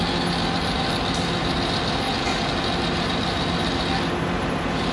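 Metal lathe running steadily with a brass fitting spinning in its chuck: an even mechanical hum with a hiss above it.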